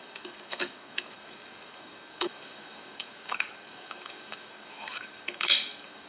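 Small clicks and taps of hands handling a Canon F-1 35 mm film camera and a plastic film canister while loading film: about half a dozen sharp clicks spread out, the loudest a little past five seconds in.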